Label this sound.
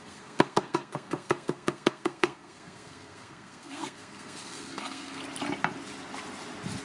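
knife chopping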